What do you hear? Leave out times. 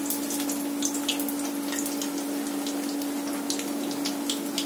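Battered water lily flower fritters frying in oil in a steel wok: a steady sizzle with small crackles throughout. A metal slotted spoon clinks against the wok now and then. A steady hum runs underneath.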